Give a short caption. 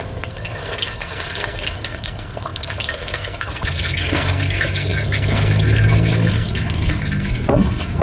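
Fish frying in hot oil in a wok, a steady sizzle.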